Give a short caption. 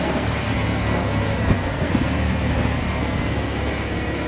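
Aprilia Tuono motorcycle engine pulling along the road, the revs rising and easing off a few times as the rider accelerates and backs off, over a steady rush of wind on the camera.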